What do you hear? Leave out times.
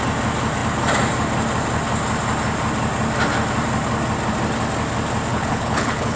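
Steady drone of heavy diesel machinery, an excavator and a dump truck running at work, with a few faint knocks scattered through.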